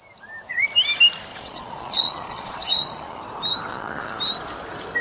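Wild birds chirping and singing, many short rising and falling calls over a steady outdoor hiss, fading in from silence at the start.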